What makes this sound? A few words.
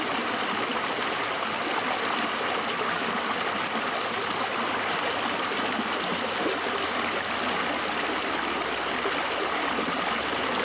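river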